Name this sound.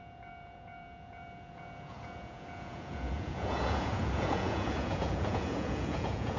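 level crossing bell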